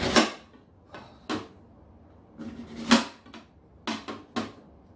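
Kitchen knife knocking against a ceramic plate while slicing a peach: several short sharp clacks at uneven intervals, the loudest about two and a half seconds in.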